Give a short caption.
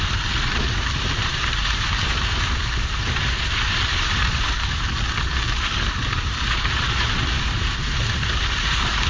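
Mountain bike ridden along a dirt trail, heard from a handlebar-mounted GoPro Hero 8: a steady low wind rumble on the camera's microphone with the hiss and crunch of tyres rolling over dirt and gravel.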